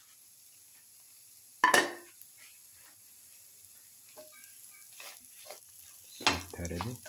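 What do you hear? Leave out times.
A spatula stirring and scraping spiced clam meat and tomato around a pan over a faint sizzle, with irregular knocks of the spatula on the pan.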